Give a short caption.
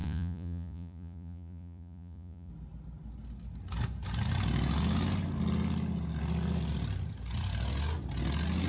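Pickup truck engine revving hard in repeated surges as the truck claws up a steep muddy creek bank, easing off between pushes.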